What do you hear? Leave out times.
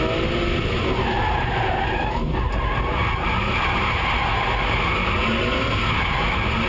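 BMW E36 M3's straight-six engine heard from inside the cabin, revving up and down under throttle while the tyres squeal through a drift. The squeal wavers in pitch and breaks off briefly several times.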